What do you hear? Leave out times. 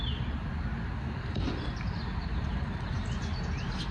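A deck of tarot cards shuffled by hand.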